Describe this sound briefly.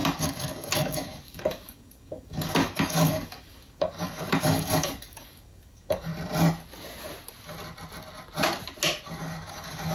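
Drawknife shaving a wooden axe handle held in a shaving horse.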